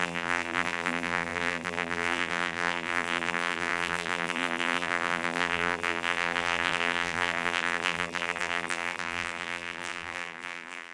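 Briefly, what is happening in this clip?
Audience applauding.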